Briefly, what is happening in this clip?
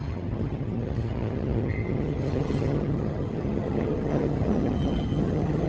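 New York City subway train running through the station.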